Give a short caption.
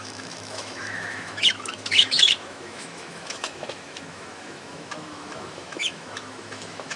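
A flock of budgerigars chattering.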